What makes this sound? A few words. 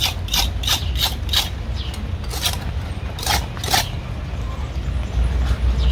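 knife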